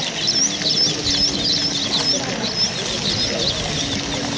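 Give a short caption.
Small birds chirping in quick high twitters throughout, over a steady faint hiss.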